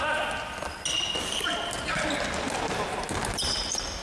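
Futsal shoes squeaking on a wooden gym floor in short high squeals as players run and turn, with scattered ball knocks and players' shouts echoing in the hall.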